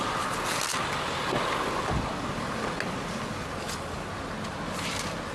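Scattered clicks and knocks of footsteps, gear and a car door as someone climbs into a vehicle, over a steady outdoor background noise; the sharpest click comes about two and a half seconds in, with a small cluster of knocks near the end.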